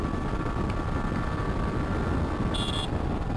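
Wind and road noise on a moving motorcycle with steady engine tones running under it. A short high beep comes about two and a half seconds in.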